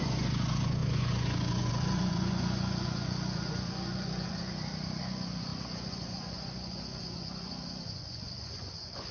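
A steady high drone of insects in the forest, with the low hum of a motor vehicle passing, loudest about a second in and then slowly fading away.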